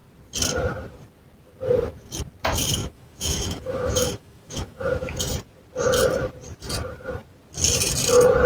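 Parker Variant double-edge safety razor scraping stubble in short, faint strokes, roughly one or two a second, with one longer stroke near the end.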